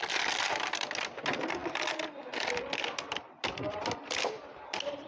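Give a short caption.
Plastic containers, lids and a clear plastic food tray rattling, clicking and crinkling as they are rummaged out of a plastic basket and set down on tile.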